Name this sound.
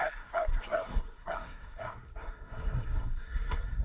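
hound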